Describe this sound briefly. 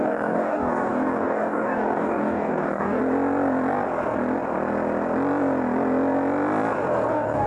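Dirt bike engine running under the rider at low to moderate revs, the pitch rising and falling as the throttle is worked over rough trail.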